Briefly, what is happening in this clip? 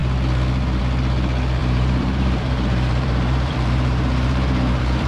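Tractor diesel engine running steadily under load as it pulls a rotary tiller through dry rice stubble, churning it into the soil.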